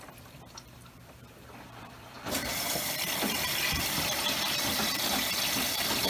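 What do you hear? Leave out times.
Maytag Commercial Technology front-load washer running with a load of plush toys: the drum turning with water sounds and a steady motor hum.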